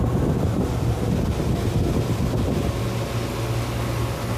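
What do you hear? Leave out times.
Powerboat's Volvo Penta 5.0 V8 engine running steadily under way.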